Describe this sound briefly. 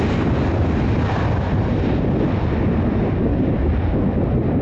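Airliner engines passing.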